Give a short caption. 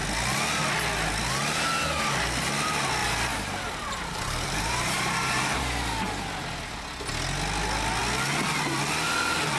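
Kubota tractor's diesel engine running under load, its pitch rising and falling again and again as it works the ground.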